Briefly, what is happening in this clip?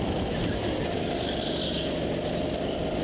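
Racing go-kart's small engine running hard at full throttle, its pitch falling and rising again and again through about one lap of corners, heard close from the driver's helmet camera.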